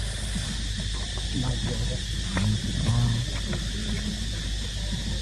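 Steady high-pitched drone of an insect chorus, with faint voices murmuring briefly about halfway through.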